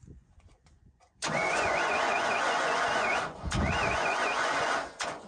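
Natural-gas irrigation well engine cranked by its electric starter in two bursts without firing, a wavering whine rising and falling about four times a second. The engine will not start because its natural gas supply is shut off.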